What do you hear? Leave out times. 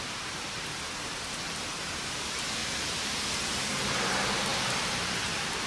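Steady rain falling: a continuous hiss with a few sharp drop ticks.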